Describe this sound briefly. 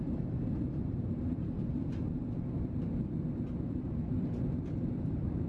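Steady low drone of an Airbus A380 heard from inside the cabin in flight, from its Rolls-Royce Trent 900 engines and the rush of air past the fuselage. A few faint clicks sound here and there.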